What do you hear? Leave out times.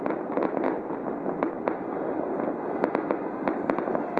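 Fireworks display: a continuous barrage of bangs and crackling from many shells bursting.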